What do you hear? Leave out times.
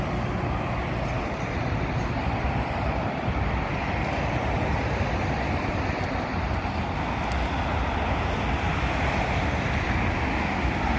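Steady road traffic noise from passing cars.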